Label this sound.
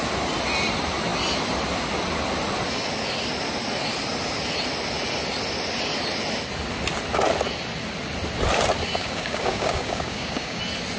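insects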